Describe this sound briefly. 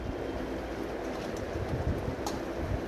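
A metal spatula stirs and scrapes a thick spice paste frying in a steel kadai, over a steady low rumble.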